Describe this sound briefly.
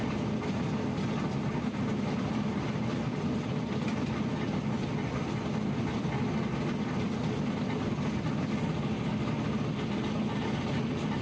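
Hotpoint-Ariston front-loading washing machine on its spin cycle, making a loud, steady noise with a strong low hum. This is the abnormal spin noise of a fault that made the machine not worth repairing.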